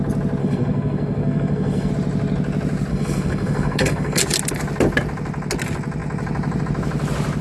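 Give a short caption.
A small boat's engine running steadily at low speed.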